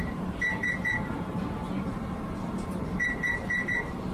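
Oven control panel beeping as its keypad buttons are pressed to set the oven to preheat: one beep, then three quick beeps about half a second later, then four quick beeps just after three seconds in.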